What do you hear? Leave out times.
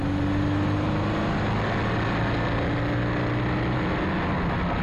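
Subaru BRZ's flat-four engine running under load.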